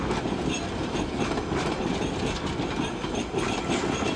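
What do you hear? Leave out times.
Narrow-gauge passenger carriages rolling past at close range: a steady rumble of wheels on rail, with a rapid clickety-clack of wheels over the rail joints.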